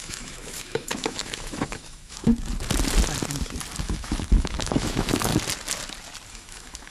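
Crinkling and rustling of paper or plastic wrapping being handled, with scattered small knocks and two low thumps, busiest through the middle of the stretch.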